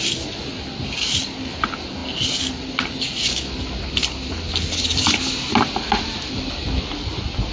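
Kitchen knife slicing through an onion held in the hand: a string of small, crisp cuts, with two sharper clicks about six seconds in.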